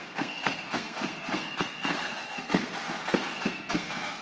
College Gardens, Belfast, UK - Orange Day-Exit Strategies Summer 2021
Extended recording of the Orange Day marching bands on Lisburn Road. There are groups of people, either alone, coupled, or with their families attending the different bands marching through. On the side, some children play their own drum kits to mimic the marching bands. The road is closed off to allow safe viewing and attendance of the marches. There are instances of whistles to direct or instruct a specific marching band. It is an interesting sequence that seems never-ending since there “seems” to be an endless number of marching bands for that specific hour that they are marching through the closed road.